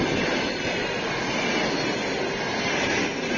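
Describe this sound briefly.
Russian Railways passenger coaches running past at speed, a continuous rushing rumble of wheels on rail with knocks from the rail joints and a thin steady squeal.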